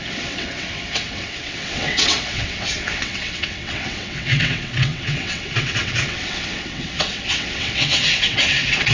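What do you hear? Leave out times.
Fingertips and a plastic rib rubbing and scraping leftover dried porcelain slip off the face of a plaster casting mould, a faint, irregular scraping with small clicks.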